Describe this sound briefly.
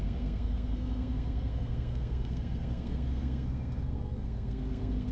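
Scania N230 bus's five-cylinder diesel engine running steadily with a low rumble, heard from on board.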